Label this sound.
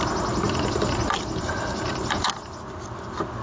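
socket extension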